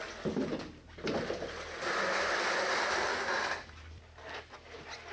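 Snowmobile chassis, its metal tunnel dragging and scraping on a concrete floor as it is tipped onto its side. It is a steady scrape that starts about a second in and stops about four seconds in, followed by a few small knocks.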